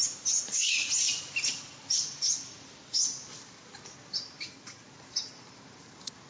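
Young pig-tailed macaque squealing: a series of short, high-pitched squeals, loudest about a second in, then fainter and more spaced out.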